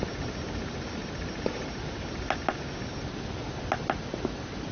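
Buttons on a handheld EDIAG YAWOA YA-101 OBDII scan tool clicking as it is paged through its menus: one faint click, then two quick pairs of sharp clicks, about two and a half and four seconds in.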